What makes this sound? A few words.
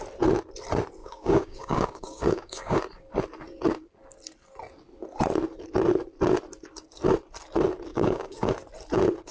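ice chewing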